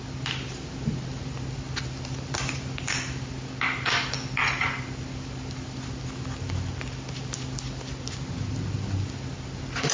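Plastic lip balm tubes being handled and uncapped: a few sharp clicks and taps from the caps and tubes, with a stretch of soft scraping in the middle and another cluster of clicks near the end, over a faint steady low hum.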